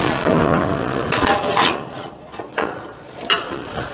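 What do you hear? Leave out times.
Ribbed sheet-metal roofing panel being handled and laid onto the roof: metallic rattling and clanking with several sharp knocks.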